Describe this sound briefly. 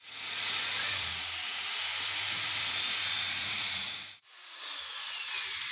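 Electric hand drill boring pilot holes into wood.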